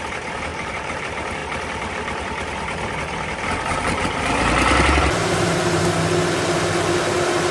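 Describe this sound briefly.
Six-wheeled off-road truck engine running under load as the truck, on chained tyres, climbs a snowy dirt pile.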